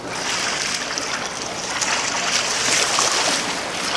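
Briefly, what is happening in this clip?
Water splashing and sloshing as people wade through a flooded basement.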